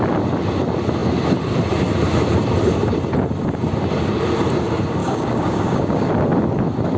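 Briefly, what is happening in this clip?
Loud, steady running noise of a passenger train at speed, heard from on board: the rumble of the coach's wheels on the rails with rushing air.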